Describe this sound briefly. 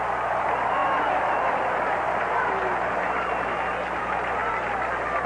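Stadium crowd cheering a touchdown.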